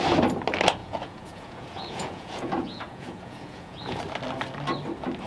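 Heavy textured rubber floor mat being shifted and pressed down onto a car floor, with a louder scuffing flop about half a second in. A bird chirps in the background, short high chirps every second or so.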